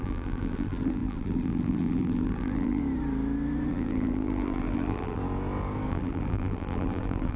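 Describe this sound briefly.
Ducati Multistrada V4 Pikes Peak's V4 engine under way, with wind noise on the microphone.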